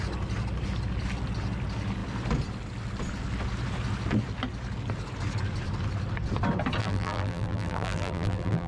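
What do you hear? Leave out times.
Crab boat's engine running steadily under the rush of water and wind, with scattered knocks and clanks from gear on deck.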